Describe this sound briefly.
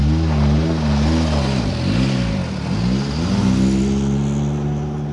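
Hyundai i20 Coupe WRC rally car's turbocharged four-cylinder engine running.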